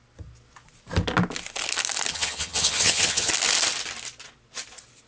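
Packaging crinkling and rustling as it is handled. It starts about a second in with a dull knock and runs for about three seconds, followed by a couple of sharp clicks.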